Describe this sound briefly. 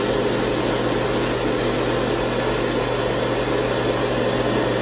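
NutriBullet personal blender running loud and steady as it blends an ice-filled protein shake.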